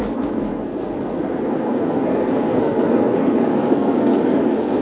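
Steady road and engine noise of a car driving along at speed, heard from inside the cabin.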